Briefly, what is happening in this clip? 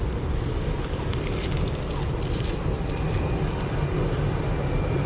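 Steady street traffic noise.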